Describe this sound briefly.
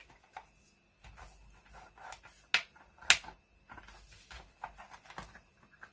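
Plastic casing of a portable cassette player being handled as its back cover is worked loose, giving scattered light clicks and taps.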